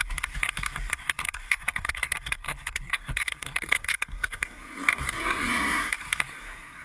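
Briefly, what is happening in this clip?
2013 Honda CRF250R's single-cylinder four-stroke engine revving hard, its pitch climbing through the gears and dropping off several times, heard from a helmet-mounted camera. Many short clicks and squeaks from the helmet visor as the bike hits bumps run through it.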